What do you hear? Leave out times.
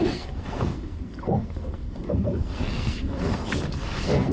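Small waves lapping and slapping irregularly against the hull of a drifting boat, over a low steady wind rumble.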